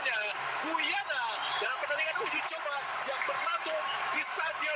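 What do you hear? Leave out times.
Television football commentary: a man's voice talking continuously over a steady stadium crowd din.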